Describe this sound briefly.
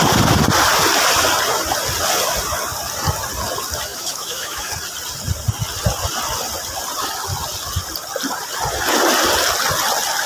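Small waves washing over rocks at the shoreline, with wind buffeting the microphone.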